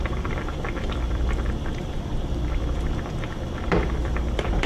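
Kimchi jjigae boiling in a small pot: a steady bubbling with many small pops. Two sharp clicks about a second apart come near the end.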